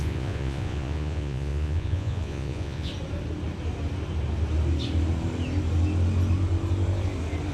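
Steady low engine rumble, growing somewhat louder about halfway through, with a few short high bird chirps.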